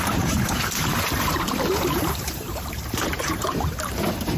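Water swishing and lapping at the side of a boat while a chum salmon is held in the current and released by hand, with scattered small knocks of handling against the boat.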